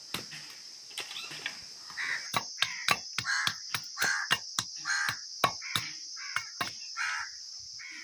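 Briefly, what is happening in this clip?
Sharp knocks of a curved billhook blade chopping and trimming a thin wooden stick against a wooden stump.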